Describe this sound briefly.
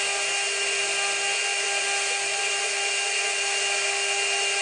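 ELTE three-phase spindle motor on a CNC router running at constant speed with a steady high-pitched whine, its small cutter milling a wooden board with a continuous cutting hiss.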